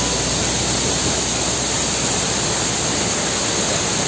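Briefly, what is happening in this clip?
Waterfall plunging down a cliff: a loud, steady, even rush of falling water.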